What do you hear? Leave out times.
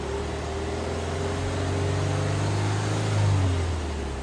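Subaru Impreza S-GT's turbocharged 2.0-litre EJ20 flat-four, heard at the tailpipe. It is idling.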